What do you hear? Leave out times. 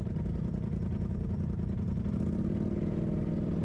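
Side-by-side UTV's engine pulling steadily under load as it crawls up a rocky ledge climb.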